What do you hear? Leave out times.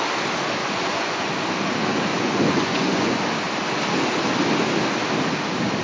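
Steady rush of wind and choppy sea water, with wind buffeting the microphone and the sound swelling a little now and then.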